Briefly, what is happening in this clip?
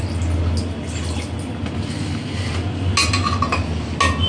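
Steel ladle in an aluminium pressure cooker of keema and water.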